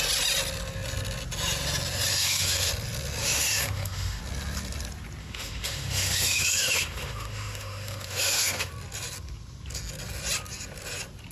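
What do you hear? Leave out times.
Scale RC Land Rover Defender D90 crawler's small electric motor and gearbox whirring in stop-start bursts as the throttle comes on and off, with its tyres scraping and churning through mud and loose dirt.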